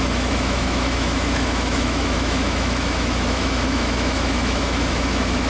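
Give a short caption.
Steady low hum and fan-like rushing of machinery running, with a couple of faint clicks.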